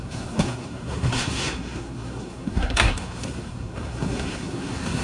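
Scattered light knocks and rustling from handling a PC case and its packaging during unboxing, with the sharpest knock about two and a half seconds in.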